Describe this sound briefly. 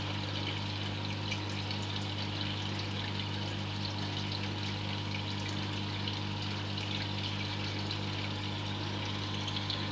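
Reef aquarium equipment running: a steady electric pump hum with water circulating, trickling and fizzing over it.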